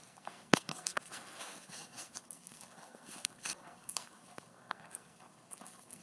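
Pomeranian gnawing a hard rawhide chew: irregular clicking and crunching of teeth on the rawhide, with a few sharper cracks about half a second in.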